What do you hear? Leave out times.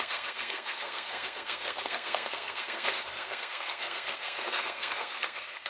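Merkur 34C double-edge safety razor with a Voskhod blade cutting through two days' stubble on a lathered cheek: a dense, crackling scrape of repeated short strokes.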